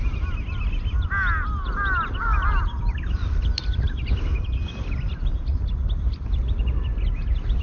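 Wild birds calling, with a run of quick repeated arching chirps about one and a half seconds in, over a steady low rumble. A single sharp tick sounds about three and a half seconds in.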